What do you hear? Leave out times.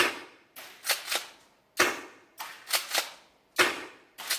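Secutor Velites gas airsoft shotgun.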